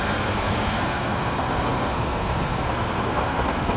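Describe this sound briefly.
Steady road traffic noise: an even hiss with no distinct events.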